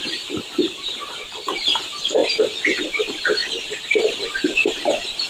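A large flock of three-and-a-half-week-old chicks peeping faintly: many short, overlapping high chirps scattered unevenly, with no rhythm.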